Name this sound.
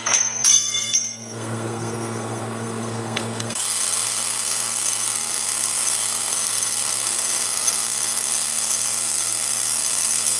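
welder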